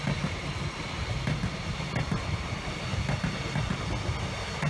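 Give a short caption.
Melbourne Metro X'Trapolis electric suburban train passing at speed.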